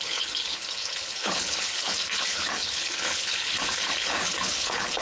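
Chopped onions and spring onions sizzling in hot oil in an enamel pot as they begin to sweat. From about one and a half seconds in, a wooden spoon stirs them, scraping and knocking against the pot.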